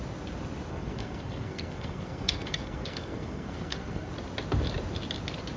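Scattered small clicks and taps of fingers and a pick handling a laptop's flex ribbon cable and CMOS coin-cell battery, with a sharper click nearly two and a half seconds in and a dull knock about four and a half seconds in.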